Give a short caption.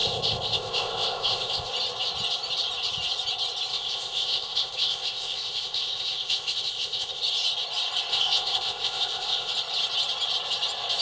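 Outdoor ambience: a dense, steady high-pitched chirping chorus of wildlife.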